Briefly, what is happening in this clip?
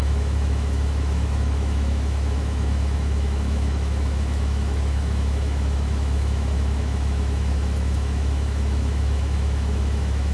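Cessna 172 Skyhawk's piston engine and propeller running at low taxi power, a steady, even drone heard from inside the cabin.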